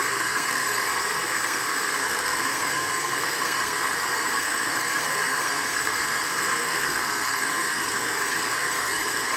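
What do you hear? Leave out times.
Shop vacuum running steadily, a constant even hiss with no change in pitch or level.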